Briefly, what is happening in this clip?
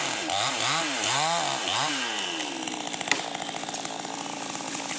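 Chainsaw running and cutting through a dead rubber tree, its engine pitch rising and falling as it is revved into the cut.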